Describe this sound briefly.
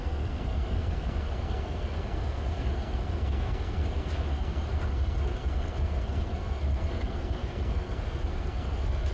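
Boeing 747-8 Freighter touching down, heard from the cockpit.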